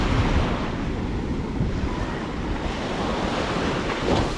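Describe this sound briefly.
Small waves breaking and washing up a sandy beach.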